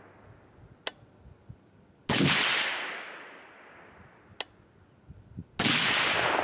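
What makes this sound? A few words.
rifle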